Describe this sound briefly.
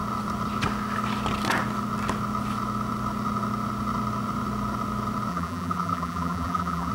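Pages of a thin stapled comic book being turned by hand.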